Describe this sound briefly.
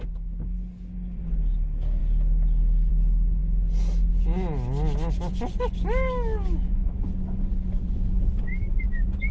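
Chevrolet Astro van engine starting on the key.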